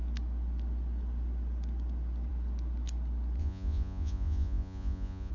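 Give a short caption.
Steady low hum with a few faint clicks of small plastic toy parts being fitted together.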